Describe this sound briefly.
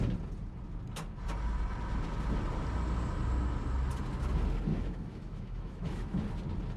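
Class 101 diesel multiple unit running along the line, heard from on board: a steady drone from its underfloor diesel engines, with repeated knocks and clatter from the wheels and running gear.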